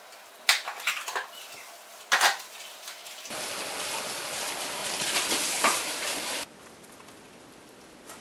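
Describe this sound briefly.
A basting brush tapping and scraping against a small china bowl and plate: a dozen or so sharp, irregular clinks.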